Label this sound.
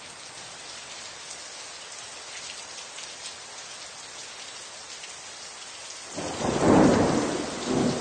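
waterfall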